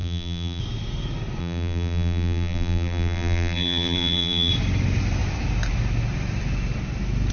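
A low rumble that builds up and then eases off, with two brief high-pitched squeaks and a couple of faint clicks.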